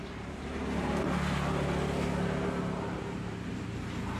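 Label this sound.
engine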